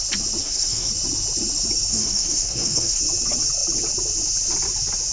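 A steady, high-pitched drone of a summer insect chorus, with water lapping and trickling softly underneath.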